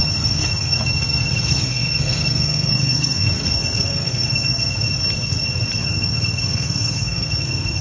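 Insects trilling steadily in one unbroken high-pitched tone, with a fainter higher tone above it, over a low background rumble.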